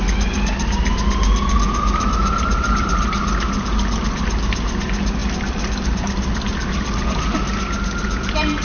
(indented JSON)
{
  "title": "Prague, Czech Republic - Na Cibulce",
  "date": "2012-08-02 16:09:00",
  "description": "Soundscape from the park Na Cibulce, water, lake and birds.",
  "latitude": "50.06",
  "longitude": "14.35",
  "altitude": "331",
  "timezone": "Europe/Prague"
}